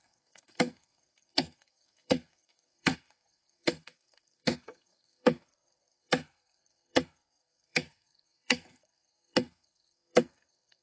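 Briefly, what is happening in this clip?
Wood being chopped with a blade.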